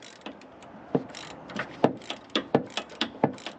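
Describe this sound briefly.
Hand ratchet wrench clicking in quick runs as its handle is swung back and forth, tightening a nut on a suspension bolt.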